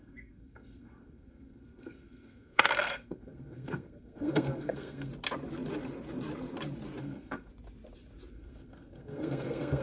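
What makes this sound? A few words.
sewing machine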